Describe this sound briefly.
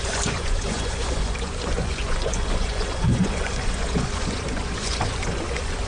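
Boat motor running steadily at trolling speed, a low drone under wind and water noise, with a few light knocks.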